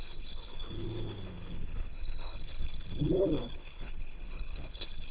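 Crickets trilling steadily. Over them, a low pitched animal call repeats about every one and a half seconds; the call about three and a half seconds in rises and falls in pitch and is the loudest.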